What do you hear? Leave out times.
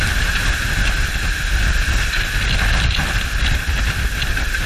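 Wind buffeting the microphone aboard a schooner under sail.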